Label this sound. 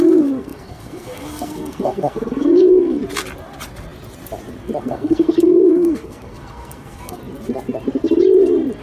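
pigeon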